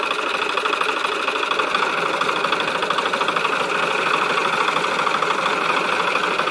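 Champ farm tractor's diesel engine running under load as the mired tractor drives to climb out of the mud, with a fast, even firing pulse. It gets a little louder about one and a half seconds in.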